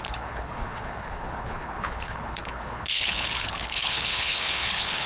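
A few light clicks from tweezers and the plastic filter tube, then about two and a half seconds in, activated charcoal granules pour out of an air-compressor filter cartridge onto a paper plate with a steady gritty hiss that fades out right at the end.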